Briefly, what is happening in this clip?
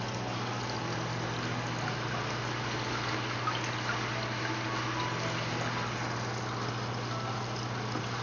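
Small aquarium filter running, its return water pouring and trickling steadily into the water of the bin, over a steady low hum.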